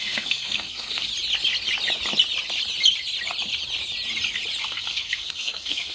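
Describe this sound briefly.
A large brood of young country chicken chicks peeping together: a steady, dense chorus of many short, high, falling cheeps.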